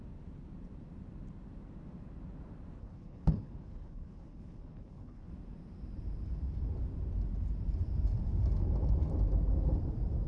Sint-Jans-Molenbeek, Belgium - Tram manoeuvres at the tram station
This is the sound of a tram being slowly driven out of the tram station, then re-oriented and driven back in along a different set of tracks, to a different bay. This is a beautiful street to hear many sounds of the trams - not only their movement in and out of the station, but also the sounds of cars passing over the tracks that the trams use, creating rhythmic patterns. Recorded with onboard EDIROL R09 microphones, with a little bit of space before the tram approaches, to get a sense of the ambience of the space.